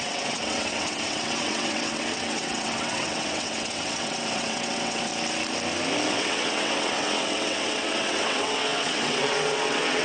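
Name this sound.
race car engine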